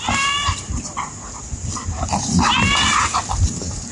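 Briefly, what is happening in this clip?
Goats bleating faintly in a grazing flock: three separate calls, the last one the longest.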